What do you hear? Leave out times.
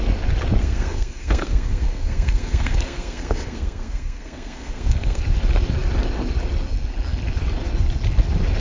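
Yeti SB6c mountain bike being ridden over a rough dirt trail: heavy wind rumble on the camera microphone, with frequent clicks, knocks and rattles from the bike and tyres.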